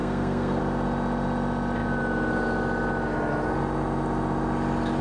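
Kubota KX033-4 mini excavator's diesel engine running steadily under hydraulic load as the bucket digs into hard soil and lifts it out, with a steady high whine over the engine and a few small clicks near the end.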